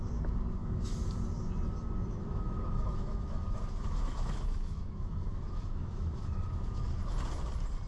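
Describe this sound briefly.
Airport shuttle driving along a city street, heard from inside.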